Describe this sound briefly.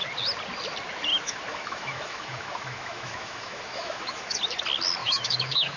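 Birds chirping and singing in short clusters over the steady rush of a forest stream.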